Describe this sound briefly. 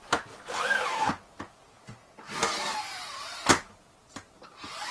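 Freshly restrung pleated day/night window shade being slid up and down by hand on its cords.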